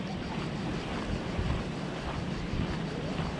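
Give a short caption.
Wind buffeting the microphone of a moving camera, a steady gusty rumble, with a few short clicks or crunches.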